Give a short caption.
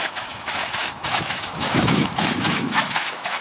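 A horse's hoofbeats on a wet, muddy sand arena as it trots and canters under a rider, with a few short vocal sounds scattered through.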